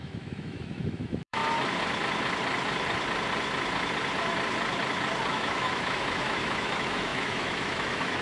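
A short muffled stretch cuts off sharply about a second in, then a loud, steady engine running close by fills the rest.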